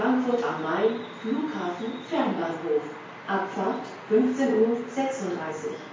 Mannheim Hbf, Willy-Brandt-Platz, Mannheim, Deutschland - main station trains delay and cancelled
after the storm sabine the rail traffic in germany collapsed for some hours, here a recording of the main station mannheim with corresponding announcements.
zoom h6